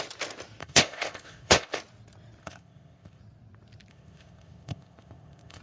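A bat striking a smashed flat-screen TV: three hard cracking hits within the first two seconds, then a few lighter knocks, one of them near the five-second mark.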